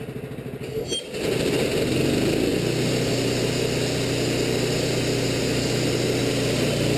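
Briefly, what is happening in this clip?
Wood-Mizer LT15 portable bandsaw mill cutting through a western red cedar log. Its engine runs at a low idle.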